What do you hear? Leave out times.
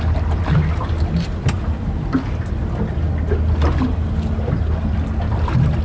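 Boat sitting on the water: a steady low hum with light wind and water noise, broken by scattered faint clicks and knocks.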